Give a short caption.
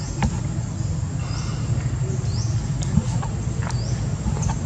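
Forest ambience: a steady high-pitched insect drone over a low hum.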